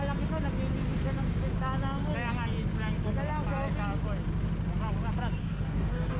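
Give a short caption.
Steady low hum of an idling vehicle engine under conversational speech.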